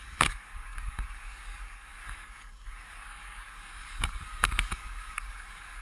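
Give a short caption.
Skis sliding and carving on packed snow, a steady hissing scrape, with wind rumbling on the microphone and a few sharp clicks and knocks along the way.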